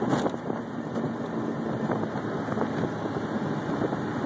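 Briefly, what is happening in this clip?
Small engine of an open three-wheeled scooter car running steadily on the move, under a rushing noise of wind and road.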